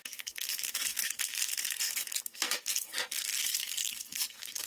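Crinkling and crackling of a DIY candy kit's packaging being opened, as a white plastic tray holding foil packets is slid out of its printed package, with many small irregular clicks and rustles.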